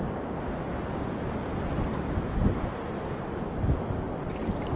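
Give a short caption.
Steady wind buffeting the microphone over the wash of ocean surf at a rock-pool shoreline.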